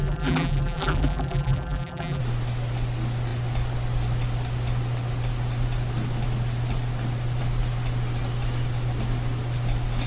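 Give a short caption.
Computer mouse buttons clicking faintly and irregularly during mouse painting, over a steady low electrical hum.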